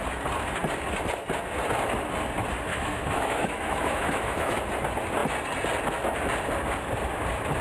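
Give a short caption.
Loaded open coal wagons of a long freight train rolling past, a steady noise of wheels running on the rails.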